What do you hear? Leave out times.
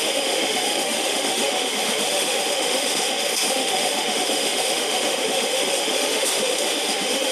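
Old motor-driven corn sheller running empty, its disc spinning with no cob against it: a steady mechanical hum.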